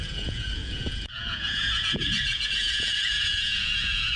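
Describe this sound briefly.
Car tires squealing under wheelspin, with a low engine rumble beneath.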